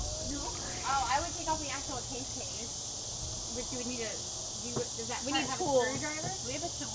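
A steady, high-pitched chorus of insects, typical of crickets at dusk, running under quiet, intermittent women's talk.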